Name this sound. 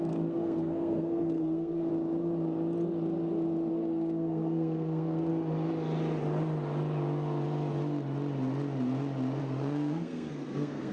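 truck engine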